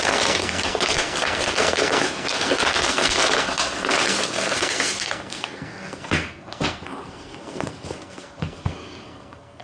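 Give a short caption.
Crinkling and rustling of a mailing envelope being handled and opened while a small cardboard box is pulled out of it.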